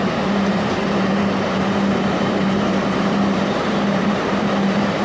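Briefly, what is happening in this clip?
Steady drone of the large container ship YM Success passing close by: a constant low hum over a broad, even rush of machinery and water noise.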